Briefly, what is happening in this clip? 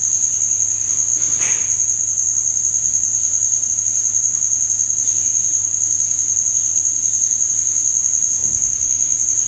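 A steady high-pitched whine that does not change, with a faint low hum beneath it and a few faint scrapes.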